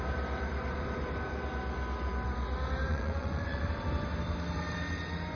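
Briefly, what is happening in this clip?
ScotRail Class 158 diesel multiple unit running along the platform: a loud, fast-pulsing low engine throb with several whining tones that slowly fall in pitch.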